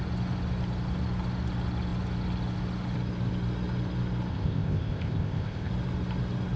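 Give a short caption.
Aquarium pump humming steadily: a low, even electric hum with several overtones.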